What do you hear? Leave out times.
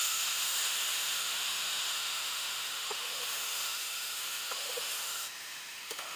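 Boiled vegetables hitting hot oil in a metal karahi.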